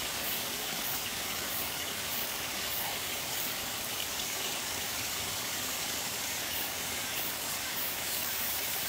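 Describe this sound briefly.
Stream water running steadily, an even rushing hiss.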